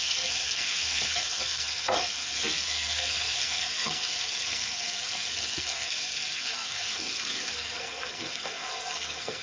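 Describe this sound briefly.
Food sizzling steadily in a frying pan while a wooden spatula stirs it, with scattered taps and scrapes of the spatula on the pan.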